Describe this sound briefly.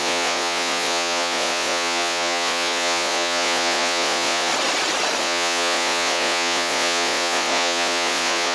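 Heavy rain falling steadily, splashing on a wooden deck and pavement.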